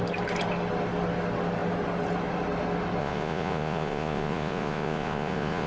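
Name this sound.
pouring oil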